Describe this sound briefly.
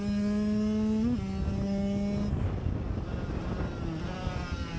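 Kawasaki KX85's 85 cc two-stroke single-cylinder engine, heard from on the bike, revving up through the gears and dropping back on and off the throttle, its pitch climbing and falling several times. Wind rushes over the microphone throughout.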